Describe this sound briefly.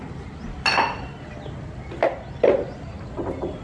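A few sharp metallic clinks and knocks, the first ringing briefly, from an airgun being handled and brought to bear.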